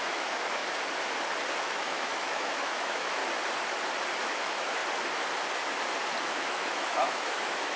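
Small waterfall on a mountain stream pouring into a rock pool: a steady, even rush of splashing water.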